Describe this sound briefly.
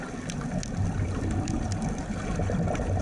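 Underwater sound heard through a dive camera's housing: a continuous muffled rush of water in a current, with a few brief swells of higher hissing, typical of a diver's regulator breathing and exhaled bubbles.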